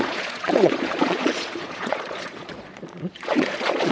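Water splashing and rushing, with faint voices in the background.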